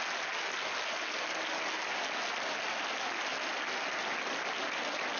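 Large stadium crowd applauding steadily, a dense, even clatter of many hands with faint voices mixed in.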